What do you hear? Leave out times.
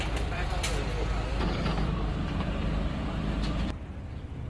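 Rally service-park background noise: a steady mechanical hum and hiss with a few sharp clicks and faint voices.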